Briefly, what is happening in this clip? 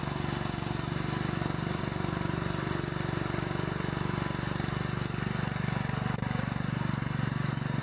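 ATV engine running steadily as the quad drives through deep mud.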